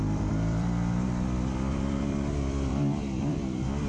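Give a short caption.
Dirt bike engine running with its pitch rising and falling as the throttle opens and closes, over a steady rush of noise.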